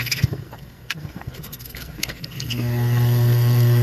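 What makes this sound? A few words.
high-voltage transformer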